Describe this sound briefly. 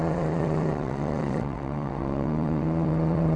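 Big-rig diesel engines running at a steady highway cruise.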